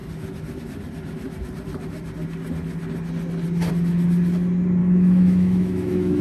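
Hands scrubbing and rubbing shampoo lather through wet curly hair. A steady low hum swells in about halfway through and becomes the loudest sound, and there is a single click about three and a half seconds in.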